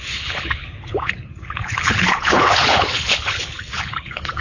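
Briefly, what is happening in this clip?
Pool water splashing and sloshing as macaques swim and dive in it, with irregular splashes.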